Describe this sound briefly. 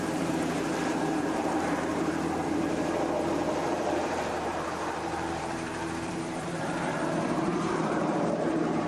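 Bell 206 JetRanger helicopter, its turbine engine and two-blade main rotor running at flight power, heard from the ground as it hovers and flies overhead with a long-line load. The sound sweeps and swirls as the aircraft moves overhead.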